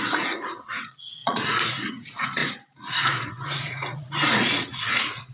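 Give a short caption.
A spoon stirring thick kheer in a metal cooking pot, scraping against the bottom and sides in quick, irregular strokes.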